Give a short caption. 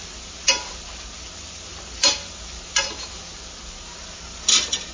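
Metal tongs clicking and tapping against a nonstick frying pan as chips are turned in shallow hot oil, with a faint sizzle underneath. The taps come irregularly, about a dozen in all.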